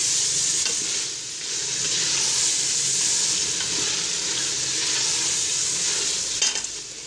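Boiled white chickpeas frying in oil and spice masala in a pressure cooker pot, with a steady sizzle as a wooden spatula stirs them around.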